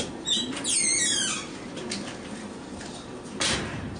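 Door hinges squealing as a barred storm door swings open: a short squeak, then a falling squeal lasting under a second. A single thud about three and a half seconds in as the door shuts.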